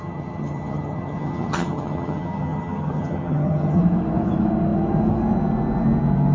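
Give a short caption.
LAZ-E301 trolleybus pulling away and accelerating, heard from inside the cabin.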